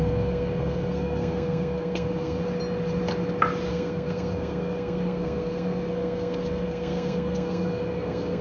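Rolling pin rolling out a stuffed paratha on a rolling board: soft rubbing with a few faint ticks and one sharp click about three seconds in, over a steady low hum.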